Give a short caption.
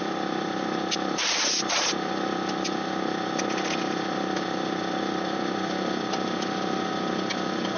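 Pneumatic hand drill drilling holes through a steel bracket.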